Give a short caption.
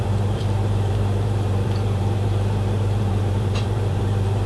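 Steady low electrical hum.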